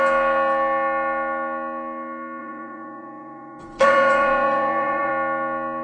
ratingen, kirche peter + paul, dicke märch - ratingen, kirche peter + paul, mittagsglocken
mittagsglocken
soundmap nrw:
social ambiences/ listen to the people - in & outdoor nearfield recordings